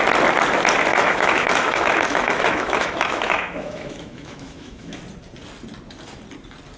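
Audience applause with steady rhythmic clapping, about four claps a second, dying away about three and a half seconds in. Faint scattered clicks follow in the quiet.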